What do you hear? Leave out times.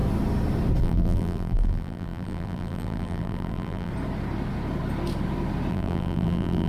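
Kenworth semi truck's straight-piped diesel engine running on the road.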